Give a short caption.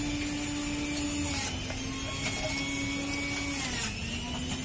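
Kulukki sarbath being shaken in a glass capped with a steel tumbler.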